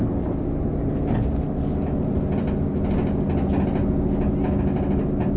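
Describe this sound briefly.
JR 103 series electric train running, heard from inside the car: a steady low motor and gear hum with scattered clicks of the wheels on the rails.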